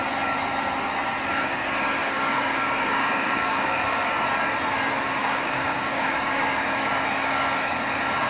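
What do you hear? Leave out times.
Handheld electric heat gun running steadily: a blowing fan noise with a steady hum and a faint whine.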